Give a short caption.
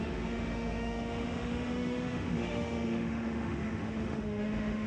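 Engine of a Pony-class dirt-track race car heard from inside its cockpit, running flat out.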